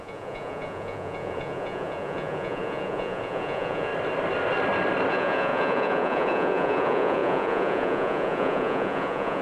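Streamlined diesel-electric passenger train passing close by. Its running noise swells to a peak about six seconds in and then eases, with a steady high tone over it for the first seven seconds or so.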